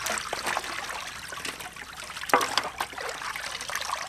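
Raw chicken feet being washed by hand in a large metal basin of water: water sloshing, dripping and trickling, with many small splashes and clicks and one louder splash about two seconds in.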